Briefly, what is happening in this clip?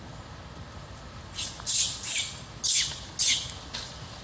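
Baby macaque's short, shrill distress squeals: one.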